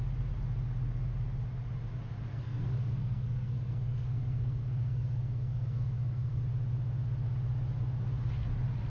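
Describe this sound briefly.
A car being driven.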